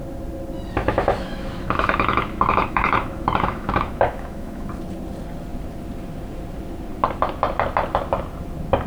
neoscenes: heavy machine gun fire
Tooele County, Utah, United States of America, 29 April 2010